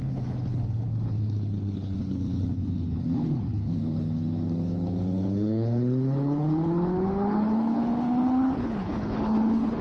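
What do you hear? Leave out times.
Honda CB650R's inline-four engine heard from the saddle while riding.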